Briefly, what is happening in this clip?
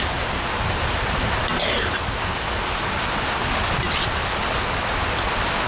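Water spinach stir-frying in a large wok: a steady sizzling hiss.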